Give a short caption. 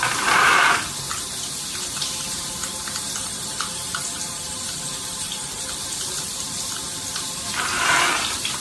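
Water spraying from a handheld shower head lying on a shower floor.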